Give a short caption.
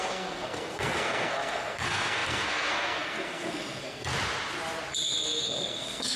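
Basketball game in a large echoing hall: a ball bouncing and thudding on a wooden court again and again, with players' voices shouting over it.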